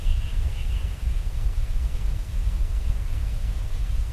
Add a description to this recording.
02:00 Berlin, Buch, Mittelbruch / Torfstich 1